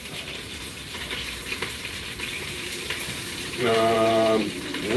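Food sizzling in a pan: a steady hiss. About three and a half seconds in, a person makes a held, level "hmm" while thinking, the loudest moment.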